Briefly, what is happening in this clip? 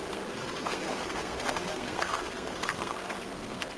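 Recorded 911 call over a telephone line with no one talking: steady line hiss, with faint, indistinct voices and small clicks in the background.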